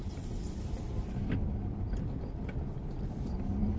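A car's engine and tyres rumbling steadily, heard from inside the cabin as it drives slowly, with a few faint ticks.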